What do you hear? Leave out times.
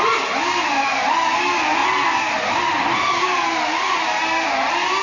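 Small FPV quadcopter's electric motors and propellers whining as it flies, the pitch constantly wavering up and down with the throttle; the drone is flying on broken propellers.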